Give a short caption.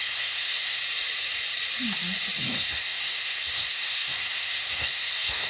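Air hissing steadily out of a 4WD's Milestar Patagonia tyre as it is let down to a lower pressure for a four-wheel-drive track.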